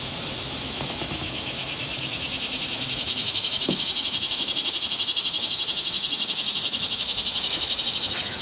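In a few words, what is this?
insects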